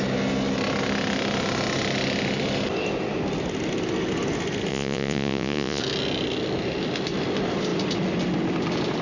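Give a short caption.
Two-stroke scooter engines running under way in a convoy, the nearest engine droning steadily with its pitch slowly rising and falling as the throttle changes, over a constant rush of wind and road noise.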